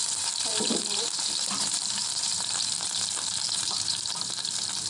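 Sliced shallots frying in hot oil in a pot: a steady sizzle full of fine crackling.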